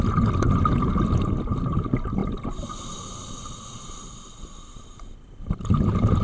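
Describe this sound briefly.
Scuba diver breathing through a regulator underwater.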